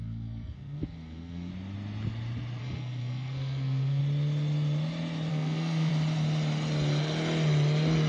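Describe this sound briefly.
Engine of a first-generation Nissan Terrano 4x4 revving under load on a rutted dirt climb. Its pitch rises and falls repeatedly.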